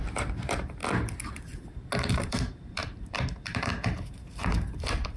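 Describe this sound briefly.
Irregular small clicks and taps of a small screwdriver working the M2x4 screws out around the battery of an Alienware x17 R1 laptop, with light handling knocks of the chassis parts.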